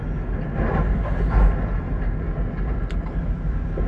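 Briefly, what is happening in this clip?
Steady low rumble of a derailing freight train, heard from inside a moving car over its road noise.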